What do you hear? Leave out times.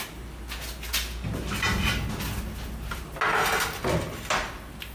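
Scattered light knocks, taps and scrapes on the wooden board and glass tank of a homemade mouse trap, with a few louder knocks among them.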